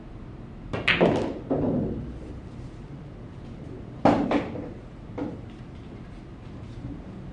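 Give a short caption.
Pool balls being struck.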